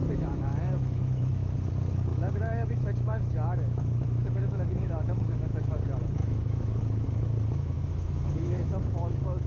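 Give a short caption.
Motorcycle engine running steadily under way on a riding road, its pitch and level shifting a few times. A voice comes and goes over it in short patches.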